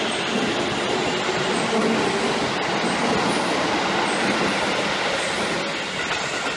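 Electric commuter train running past a station platform, with the steady noise of wheels on rail. It eases off after about six seconds, and a short knock comes near the end before the sound drops away.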